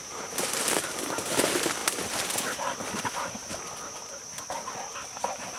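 Hog dogs worrying a downed wild boar in dry leaves and brush: irregular scuffling, rustling and twig cracking with a few brief animal sounds, over a steady high-pitched hum.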